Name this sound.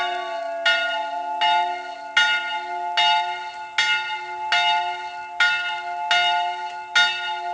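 church bell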